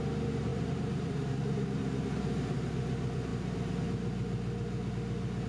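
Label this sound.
car engine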